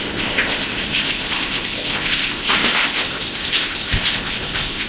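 Food sizzling in a frying pan under a mesh splatter screen: a steady, crackling hiss.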